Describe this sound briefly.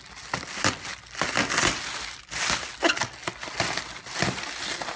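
Plastic air-cushion packing wrap crinkling and crackling in irregular bursts as it is pulled apart and cut open with a knife.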